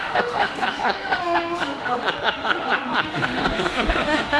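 People laughing and chattering over one another in quick, broken bursts of voice.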